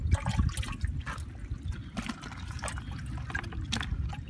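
Hands sloshing and splashing in muddy water in a small dug hole, groping for fish, with irregular short splashes and drips.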